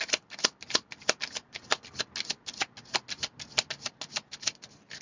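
A deck of tarot cards being shuffled by hand: a quick, uneven run of card clicks, about seven or eight a second.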